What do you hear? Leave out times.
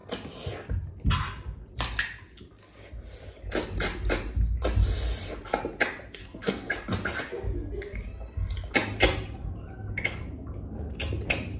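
Close-up eating sounds from snail curry eaten by hand: irregular slurps as snails are sucked from their shells.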